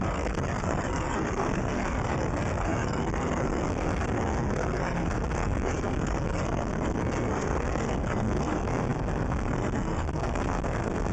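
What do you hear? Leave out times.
Wind rushing over the microphone of a camera mounted on a moving motorcycle: a loud, steady rush that covers everything else.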